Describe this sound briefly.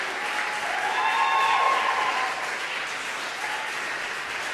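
Audience applauding steadily.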